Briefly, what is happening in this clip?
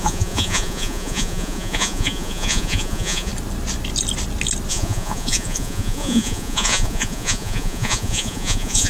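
Close-up chewing of green grapes: wet crunches and mouth clicks scattered all through, over a steady low hum.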